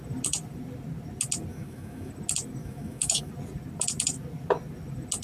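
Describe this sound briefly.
Computer mouse buttons clicking, about seven clicks at irregular intervals, each a quick pair of snaps, over a low steady room hum.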